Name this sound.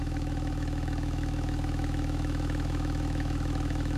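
car engine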